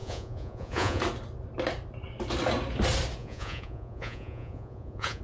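Wooden spatula and metal spoon scraping and knocking while thick, sticky ube-mung bean halaya is spread onto banana leaves on a plate. The sound is a series of short, irregular scrapes and knocks, the loudest about three seconds in.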